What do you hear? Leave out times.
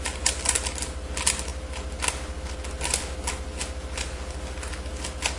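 3x3 Rubik's cube being speedsolved by hand.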